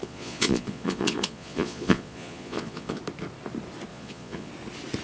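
Cardboard DVD box-set case being handled and fiddled with: irregular taps, scrapes and rustles as someone tries to work out how to open it.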